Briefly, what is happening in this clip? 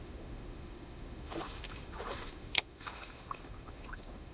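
Handling sounds in a plastic sit-on-top fishing kayak, the Lifetime Tamarack Angler, as a largemouth bass is reeled in and lifted aboard.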